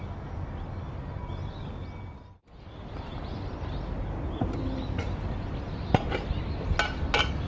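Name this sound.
metal parts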